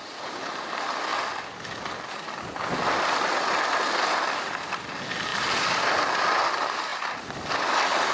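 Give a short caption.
Skis sliding and carving on soft snow.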